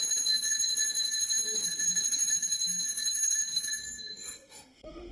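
A temple bell rung rapidly: a fast run of strikes under a high, steady ringing that starts suddenly, holds for about four seconds and then dies away.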